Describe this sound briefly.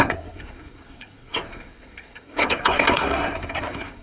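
Blue jay landing on a wire-mesh peanut feeder and working at the peanuts, rattling and scraping the metal mesh. It comes in several bursts, each starting sharply and fading away.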